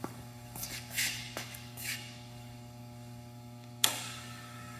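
Steady low electrical hum, with a few soft footsteps on a concrete floor in the first two seconds. About four seconds in, a single sharp click from a switch on the milling machine's column-mounted electrical box.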